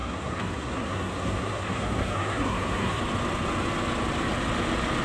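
A motor vehicle engine idling steadily amid a constant outdoor hiss.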